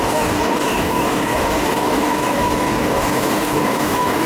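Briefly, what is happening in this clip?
Steady running noise inside a metro train car: a constant rumble with a few steady whining tones over it.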